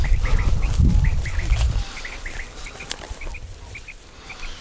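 Common quail calling again and again in short chirps, in twos and threes, over a low wind and handling rumble on the microphone for the first two seconds. One sharp click about three seconds in.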